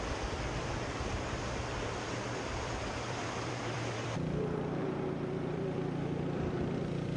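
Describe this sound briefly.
Fast-flowing floodwater rushing in a swollen river, a steady noisy wash.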